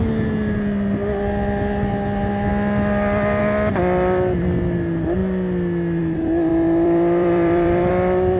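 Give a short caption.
Triumph Street Triple 675 Rx's inline three-cylinder engine through an SC-Project Conic exhaust, under way.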